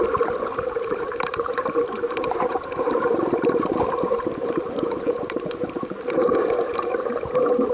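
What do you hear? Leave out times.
Muffled underwater sound heard through an action camera's waterproof housing: a steady hum with many scattered small clicks and crackles.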